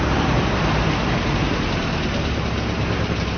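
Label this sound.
car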